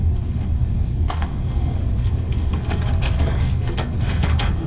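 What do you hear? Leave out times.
A sheet of paper rustling and crackling as it is drawn out of a small satin bag and unfolded.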